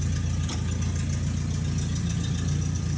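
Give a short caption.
Engine of a Fairmont A4-E railroad gang car idling steadily.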